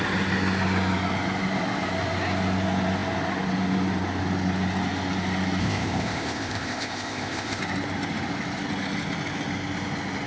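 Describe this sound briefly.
Small rice combine harvester's engine and threshing machinery running steadily under load while it harvests, a low, even hum.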